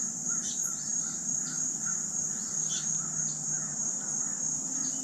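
Steady, high-pitched chorus of crickets or similar insects, with soft repeated chirps and a faint low hum underneath.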